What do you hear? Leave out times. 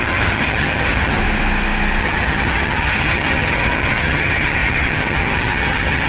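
Rental go-kart driven at speed on an indoor track, heard from onboard: the kart's motor runs continuously, its note rising and falling with speed through the corners, over a steady low rumble.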